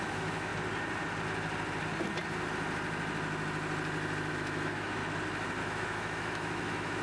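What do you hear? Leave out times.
Escorts Powertrac 4455 tractor's diesel engine running steadily at a constant speed, with no revving.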